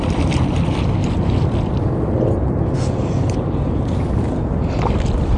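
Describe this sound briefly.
Steady wind buffeting the microphone, a low rumbling rush, with small waves lapping at the lake's edge.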